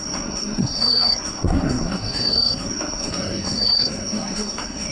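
Night insects chirping: a steady high trill with a louder call repeating about every second and a half. A single low firework boom comes about one and a half seconds in.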